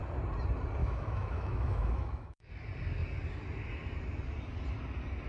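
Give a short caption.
Jet airliner engines running as a steady, deep noise: a Boeing 737-800 climbing out after takeoff.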